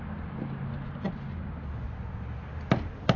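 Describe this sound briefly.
Five sharp hammer taps on a screwdriver, driving the fuel pump lock ring around on the tank.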